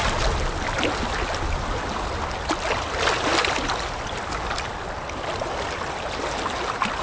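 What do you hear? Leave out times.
Small ocean waves lapping on a sandy shore.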